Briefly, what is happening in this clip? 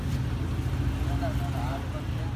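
Knife chopping onion and green capsicum on a steel counter.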